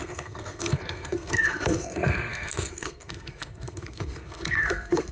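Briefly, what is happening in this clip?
A large cardboard box being pried open by hand: fingers working at the taped lid flap, with cardboard scraping and tearing and a few sharp knocks.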